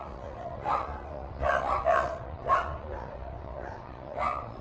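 A dog barking in short, separate barks, about six of them at irregular intervals.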